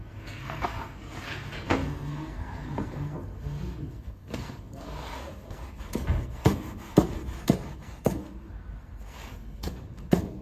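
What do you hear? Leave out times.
Wooden bread peels scraping and knocking as long pides are slid out onto the counter.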